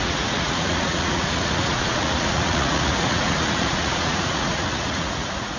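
Waterfall rushing in a steady, even roar, easing off slightly near the end.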